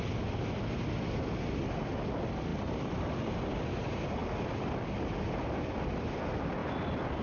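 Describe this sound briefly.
Steady rush of wind on the microphone from a moving vehicle, with the low, even noise of surrounding road traffic of auto-rickshaws and motorcycles.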